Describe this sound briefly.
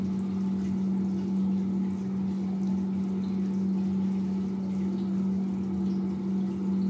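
Water pump of a hydraulic bench running steadily, a constant low hum with faint water hiss, supplying water to a Hele-Shaw flow apparatus.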